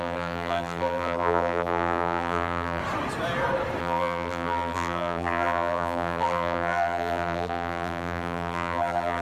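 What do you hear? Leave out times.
Show dogs barking and yipping over steady crowd chatter.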